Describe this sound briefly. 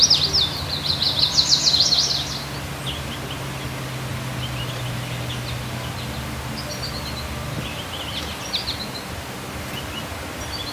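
American robin nestlings begging to be fed.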